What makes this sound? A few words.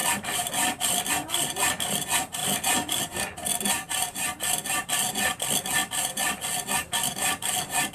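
wood cutting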